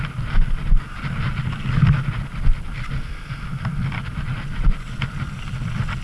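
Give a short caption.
Mountain bike ridden over a dirt track: steady tyre rumble and wind on the microphone.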